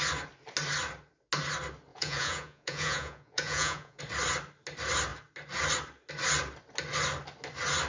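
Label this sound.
metal file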